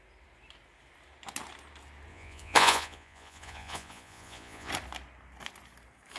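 Plastic flower bag rustling in a few short bursts as it is fitted over a walnut graft, loudest about two and a half seconds in.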